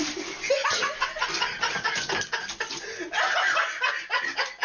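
A person laughing in repeated short bursts.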